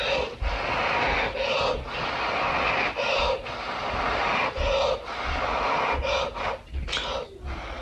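A person blowing hard by mouth onto wet acrylic pouring paint to push it out into a bloom: repeated breathy blows, each about a second long, with short breaks for breath between them.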